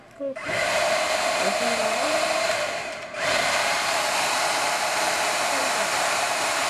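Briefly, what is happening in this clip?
JMW MA6001A hair dryer running, a steady rush of blown air.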